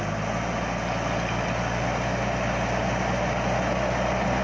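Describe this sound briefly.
Tata Hitachi TH86 backhoe loader's diesel engine running hard as the front bucket pushes and lifts gravel.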